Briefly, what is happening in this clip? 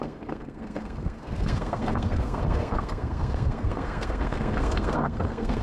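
Mountain bike riding over a rocky trail: tyres rolling over stones and the bike rattling, with many short knocks and clicks, over a steady rumble of wind on the microphone.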